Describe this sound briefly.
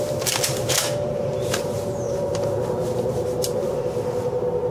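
Plastic pump-action of a Double Eagle tri-shot spring airsoft shotgun being worked and handled.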